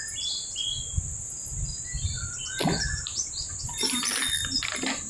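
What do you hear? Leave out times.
Small birds chirping, short scattered calls over a steady high-pitched hiss.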